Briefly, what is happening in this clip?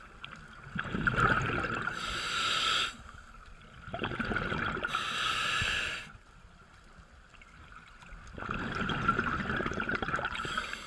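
A scuba diver breathing through a regulator underwater: a short hissing inhale.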